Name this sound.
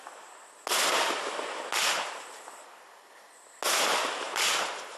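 fireworks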